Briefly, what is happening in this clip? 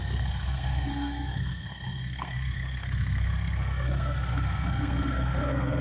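Sumitomo SH350 hydraulic excavator's diesel engine working as it digs and swings loads of soil, its rumble getting steadily louder.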